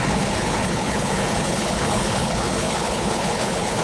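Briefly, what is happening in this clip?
Airbus A321neo's CFM LEAP-1A turbofan engines spooling up to takeoff thrust for the takeoff roll.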